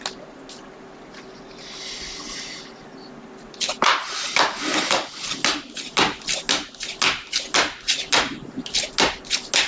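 Panini Prizm football trading cards flipped through by hand one at a time, a sharp card flick about twice a second, starting about three and a half seconds in.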